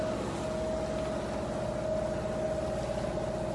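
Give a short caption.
Sailboat's inboard auxiliary engine running steadily under way, a low drone with a constant whine above it.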